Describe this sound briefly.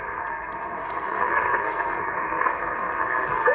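Yaesu FT-890 HF transceiver's speaker giving out 80-metre band noise on lower sideband.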